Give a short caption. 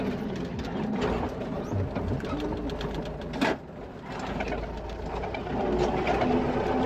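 Belarus MTZ-82 tractor's four-cylinder diesel engine running while driving, heard from inside the cab with a busy, rattling chatter.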